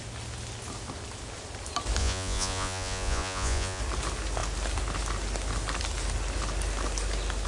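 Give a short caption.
Rain falling in a forest, pattering on leaves with many separate drops ticking, over a low steady rumble.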